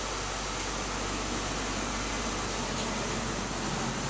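Dashboard climate-control blower fan running steadily, an even rushing of air with a low constant hum beneath it.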